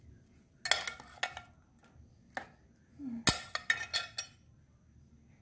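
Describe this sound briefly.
A kitchen utensil clinking and scraping against a bowl and baking dish as a chunky filling is spread over batter. The sound comes in separate bursts.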